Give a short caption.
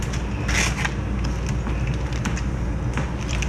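A plastic oven bag crinkling and rustling in irregular short crackles as hands squeeze lemons inside it, over a steady low hum.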